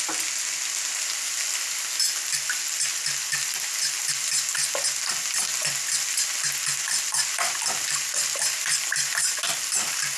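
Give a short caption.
A pan of grated potato, sweet potato, bacon and onion sizzling on the stove.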